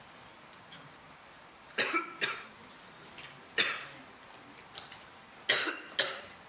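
A man coughing hard in short fits: a double cough about two seconds in, a single cough near four seconds, and another double cough near six seconds.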